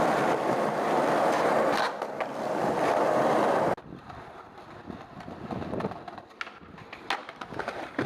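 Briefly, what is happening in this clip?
Skateboard wheels rolling on pavement with a steady gritty whirr, broken now and then by sharp clacks of the board popping and landing.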